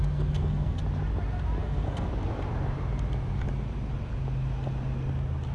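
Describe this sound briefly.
Electric scooter ride: heavy wind and road rumble on the microphone with a steady low hum underneath.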